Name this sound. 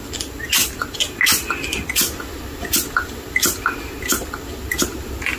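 syringe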